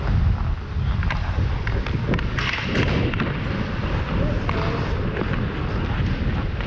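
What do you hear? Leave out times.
Wind buffeting a GoPro's microphone as the wearer skates, a heavy rumbling rush, with hockey skate blades scraping the ice and scattered sharp clicks.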